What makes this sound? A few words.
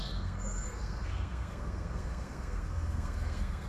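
cat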